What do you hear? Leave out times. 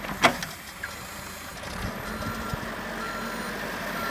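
Caterpillar 416C backhoe loader's diesel engine running while it works snow.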